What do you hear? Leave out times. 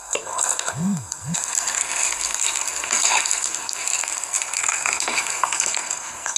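Close-miked crackling and crunching of a chocolate-coated ice cream bar's hard shell being bitten and chewed, with dense rapid clicks.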